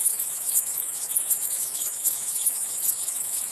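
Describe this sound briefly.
Insects chirping.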